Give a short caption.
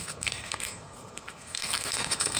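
A foil Marvel Metal Universe Avengers trading-card pack being torn open by hand.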